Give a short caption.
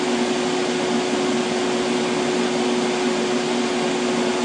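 Spray booth exhaust fan running with a steady hum.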